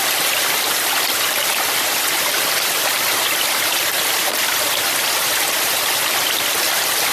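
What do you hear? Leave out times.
Steady hiss of running water.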